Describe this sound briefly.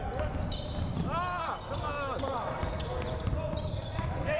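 Basketball game in a large gymnasium: indistinct voices of players and onlookers echo through the hall, while a ball is dribbled on the hardwood floor.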